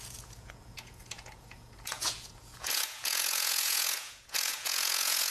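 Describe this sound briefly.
Impact wrench hammering on the belt idler pulley's bolt: a few short blips.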